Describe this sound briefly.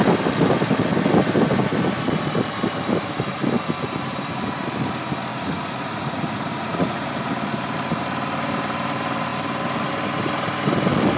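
Cruiser motorcycle engine running on the move, with wind rushing past.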